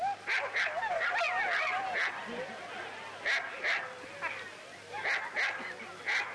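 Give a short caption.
Police Alsatian barking in a run of about ten sharp barks as it chases a man playing a thief.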